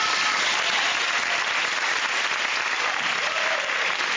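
Audience applause breaking out all at once and going on steadily.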